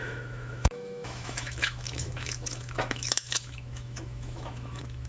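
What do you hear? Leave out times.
Bubble gum chewed close to a microphone.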